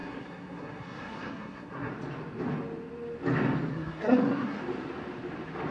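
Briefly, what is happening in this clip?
Caterpillar demolition excavator working with its grapple: clattering crashes and scraping of brick and metal debris over the running engine.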